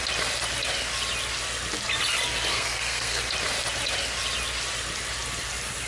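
Oil sizzling in a kadhai as samosas deep-fry, a steady hiss with many small crackling pops scattered through it.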